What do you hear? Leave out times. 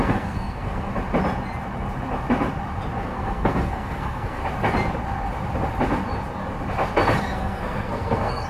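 Interior running sound of a JR East E233-5000 series commuter train's motor car at steady speed: a steady hum of the running gear, with the wheels clicking over rail joints in an even rhythm.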